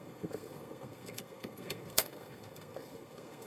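Light handling clicks and taps as a small plastic trigger clamp is fastened on a thin wooden strip and a steel rule is laid against it, with one sharp click a little past halfway.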